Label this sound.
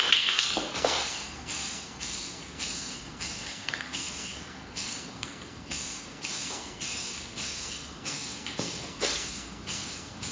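spray can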